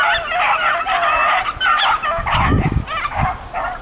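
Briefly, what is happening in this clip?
A pack of beagles in full cry, many voices baying and bawling over one another without a break, as hounds do when running a rabbit's track.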